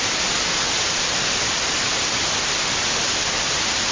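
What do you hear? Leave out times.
Steady white noise, an even hiss.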